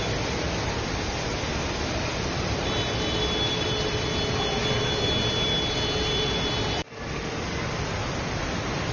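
Steady rushing noise of the flowing river and traffic under the bridge, with faint high steady tones at times. The sound cuts out for a split second about three-quarters of the way through.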